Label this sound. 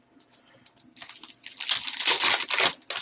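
foil wrapper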